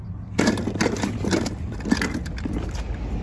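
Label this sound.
plastic balls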